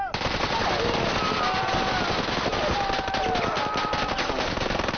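Automatic gunfire in a firefight, rapid shots packed close together into a continuous rattle that starts suddenly.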